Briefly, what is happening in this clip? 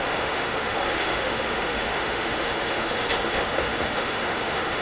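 Shrimp and garlic sizzling and bubbling in olive oil in a cast-iron skillet, with a few sharp clicks of tongs against the pan as the shrimp are turned.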